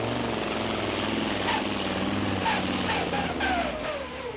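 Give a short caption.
MAN pulling truck's diesel engine running hard at high revs, dragging the weight sled.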